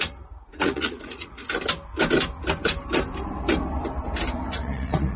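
A quick, irregular run of clicks and clacks from switches and control levers being worked in a tractor cab, while the operator tries to get a machine that won't start to fire.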